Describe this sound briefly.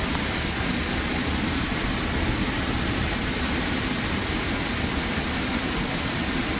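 Waterfall heard from behind its falling curtain of water: a loud, steady rush of water pouring down and splashing into the pool below.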